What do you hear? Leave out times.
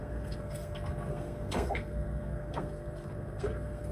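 Water lapping and slapping against a small aluminium boat hull over a steady low hum, with a few short sharp knocks.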